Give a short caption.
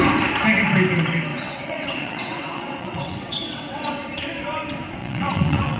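Gymnasium basketball game sound.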